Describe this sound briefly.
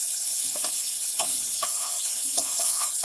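Grated carrots sizzling in hot melted ghee in a steel pot, with a steady high hiss.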